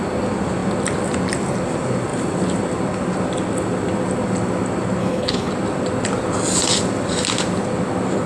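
Biting into a crisp raw apple: a crunch about six and a half seconds in and a second one just after, preceded by a few small mouth clicks.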